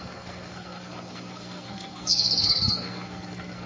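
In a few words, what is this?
bird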